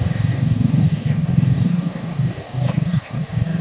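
A low rumble that rises and falls in level.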